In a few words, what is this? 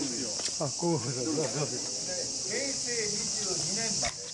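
insects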